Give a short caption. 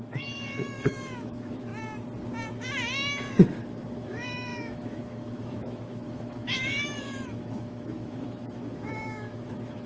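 Domestic cat meowing repeatedly: about eight drawn-out meows, each rising and falling in pitch.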